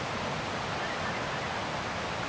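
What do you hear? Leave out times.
Steady rushing outdoor noise with wild birds calling over it.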